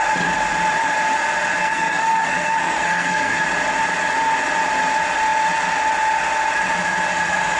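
Milling machine spindle running with a steady whine while a drill in its chuck is fed down by hand, drilling into a metal part.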